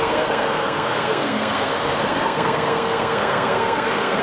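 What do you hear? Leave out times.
ATC CNC wood router running with its gantry and spindle head traversing: motor whines rise, fall and break off as the axes move, over a steady rushing machine noise.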